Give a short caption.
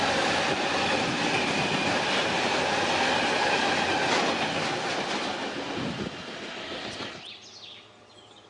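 A train passing on the line.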